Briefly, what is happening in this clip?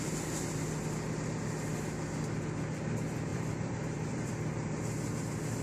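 Heavy diesel engines of a tractor and a John Deere combine harvester running steadily under load, heard from inside the tractor cab.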